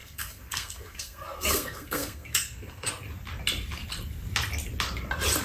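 Close-up eating sounds: chewing, with spoons clicking and scraping against bowls and a metal pan several times a second, over a steady low hum.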